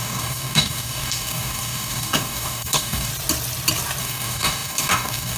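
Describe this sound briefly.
Metal spatula scraping and clinking irregularly against a stainless steel pot as tomatoes and spice paste are stirred and fried, over a steady sizzle: the masala being sautéed down.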